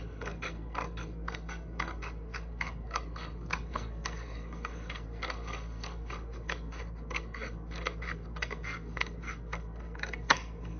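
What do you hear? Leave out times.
Scissors cutting a circle out of a sheet of paper: a steady run of short, crisp snips in quick succession.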